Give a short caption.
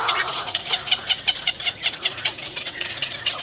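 Herons calling at the nest: a rapid, steady ticking chatter.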